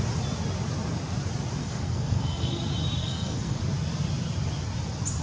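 Steady low rumble with an even hiss of outdoor background noise, and a faint, brief high-pitched chirp about halfway through.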